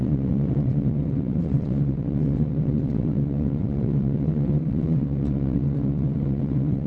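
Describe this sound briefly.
Cabin noise of a British Airways Airbus A320 in flight after take-off: the jet engines and rushing air heard from a seat over the wing, a steady low drone.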